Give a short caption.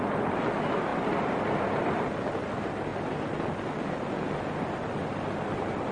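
Steady rushing background of an old TV cricket broadcast.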